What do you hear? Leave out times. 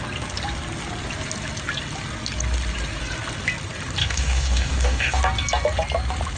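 Cooking oil poured from a plastic bottle into a metal wok, a thin stream trickling into the pan.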